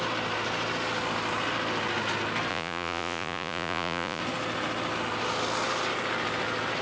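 Tractor diesel engine running steadily at an unchanging speed.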